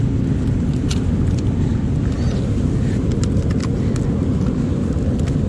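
Steady low rumble of wind on the microphone and surf on a rocky shore, with a few short sharp clicks scattered through it.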